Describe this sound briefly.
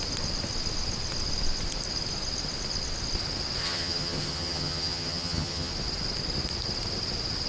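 A steady, high-pitched chorus of night insects trilling throughout, with a few sharp crackles from a small twig campfire.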